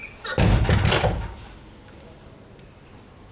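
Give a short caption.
Scattered small clicks and knocks with one loud thump.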